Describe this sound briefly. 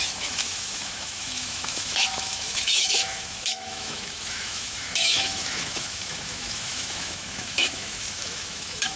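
Steel skimmer ladle scraping and clanking against a large iron kadai as diced vegetables are stir-fried, with a steady sizzle underneath.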